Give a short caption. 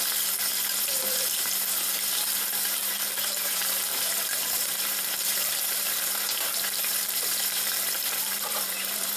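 Flour-battered turkey pieces deep-frying in a pot of hot oil: a steady sizzle, with a few sharp clicks as plastic tongs turn the pieces against the pot.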